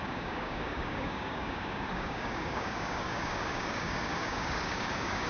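Steady rush of water from a rocky stream and the waterfall ahead, growing slowly louder.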